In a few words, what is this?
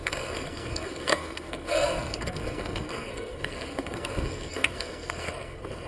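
bicycle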